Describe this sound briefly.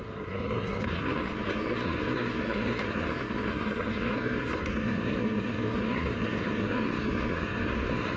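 Big John 65-inch tree spade truck running, its engine and hydraulics working steadily as the spade blades are driven into hard ground full of rocks and roots.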